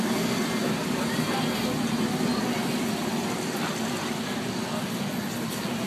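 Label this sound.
race car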